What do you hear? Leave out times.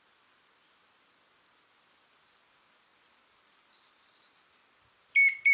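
Male grey-headed woodpecker singing.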